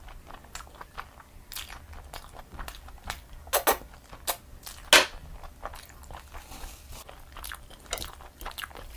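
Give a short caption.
Close-miked mouth sounds of a person eating curried meat and rice by hand: wet chewing and lip smacking with many sharp clicks, a few of them much louder than the rest.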